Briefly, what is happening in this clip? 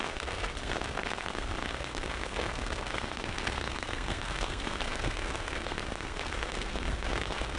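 Steady rain, with many separate drops tapping on an umbrella overhead over the continuous hiss of rain on a wet street.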